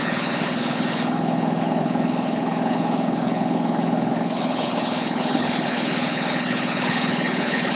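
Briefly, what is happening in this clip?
A homemade circular-saw bench, driven by a diesel engine, runs steadily, and its blade rips through timber in three long cuts.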